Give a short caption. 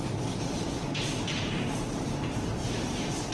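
Chalk writing on a blackboard: a run of short, scratchy strokes.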